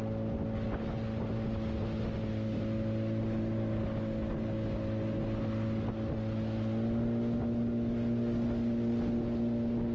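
Small motorboat's engine running steadily at cruising speed, with water rushing past the hull and wind on the microphone; the engine note rises a little about seven seconds in.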